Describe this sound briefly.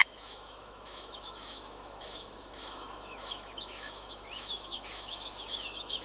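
Corncrake calling.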